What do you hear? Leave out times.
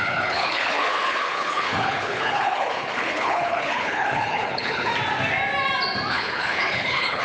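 Basketball game in play on a hardwood gym floor: the ball bouncing, over a steady hubbub of players' and spectators' voices in a large gym.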